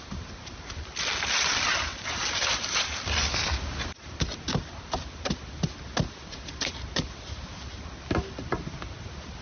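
Wooden stick being jabbed into sandy soil at the base of a tree, giving a run of about ten sharp, irregularly spaced knocks, after a stretch of scraping and rustling.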